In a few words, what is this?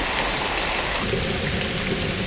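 rain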